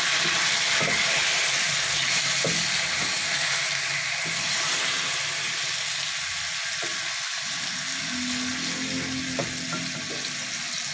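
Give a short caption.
Onion and garlic sizzling in hot cooking oil in a pot, stirred with a spatula that clicks against the pot now and then.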